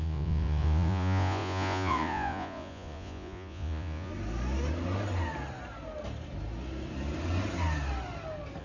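Modified off-road 4x4 engine revving hard in three bursts as the vehicle climbs through the bushes, each burst rising and then dropping away with a whine that falls in pitch.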